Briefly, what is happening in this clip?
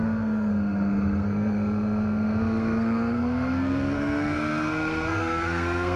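Sport motorcycle engine heard from an onboard camera, running hard the whole time, its pitch sinking and climbing slowly with the throttle.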